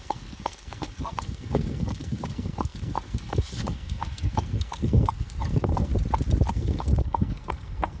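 Gypsy cob pony's hooves clip-clopping on a tarmac lane at a steady trot as it pulls a carriage, about three hoofbeats a second. A low rumble runs underneath and grows louder from about one and a half seconds in.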